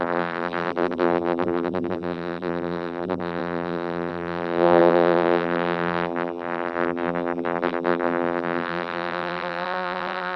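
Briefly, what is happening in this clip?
DJI F550 hexacopter's six electric motors and propellers, heard from the onboard camera as the craft takes off and climbs.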